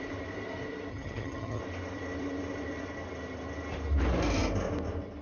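General International bandsaw running steadily with its wheel covers open, a constant mechanical hum with a faint high whine. About three and a half seconds in, a loud rushing burst swells and dies away within a second.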